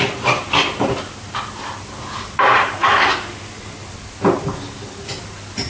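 Glass coffee jar and mug handled on a kitchen worktop: a series of light clicks and knocks, with a louder scraping rattle about two and a half seconds in, like the jar's lid being twisted off.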